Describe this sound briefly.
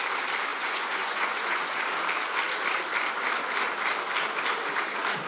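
Crowd applauding: many people clapping steadily.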